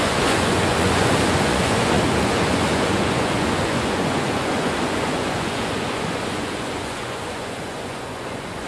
Santa Barbara, CA 93106美国 - The sound of the sea waves
I recorded the sound of the sea waves during afternoon. There was no high winds during that time. I used the Tascam DR-40X to record the sound.
California, USA, 18 October 2019, 14:30